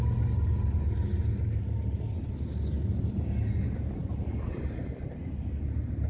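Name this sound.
freight train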